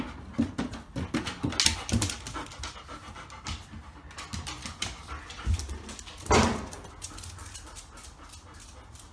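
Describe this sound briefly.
Flat-coated retriever panting.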